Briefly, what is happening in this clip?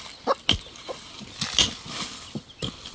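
Irregular blows of a hand hoe chopping into stony soil.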